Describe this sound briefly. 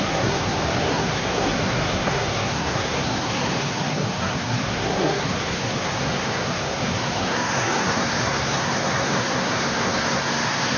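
Yellowstone River whitewater rushing over rapids and falls: a steady, even wash of water noise that holds at one level throughout.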